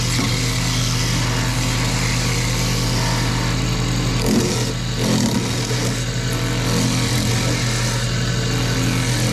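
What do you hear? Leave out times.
Metal lathe running steadily with a low motor hum while turning a pulley.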